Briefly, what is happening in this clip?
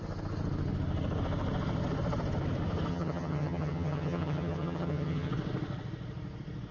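Firefighting helicopter running loud as it flies low overhead.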